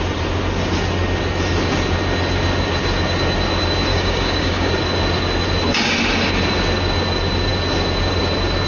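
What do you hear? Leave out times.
Cable extrusion line running: a steady low machine hum with a thin high whine.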